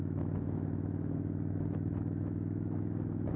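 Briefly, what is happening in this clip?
Kawasaki Vulcan V-twin motorcycle engine running steadily at cruising speed, with wind and road noise and scattered clicks.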